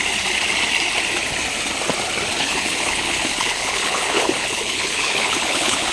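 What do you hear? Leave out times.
Small rocky stream pouring down a short cascade over boulders: a steady rush and trickle of running water.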